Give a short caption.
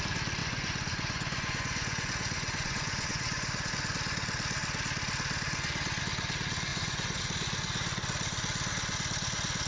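212cc single-cylinder four-stroke small engine on a long-tail kayak motor, running steadily and loudly.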